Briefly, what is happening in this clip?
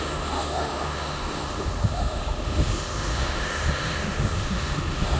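Paramotor engine and propeller droning overhead, heard from the ground as a steady hum with a nearly constant pitch, the engine throttled back while the pilot descends.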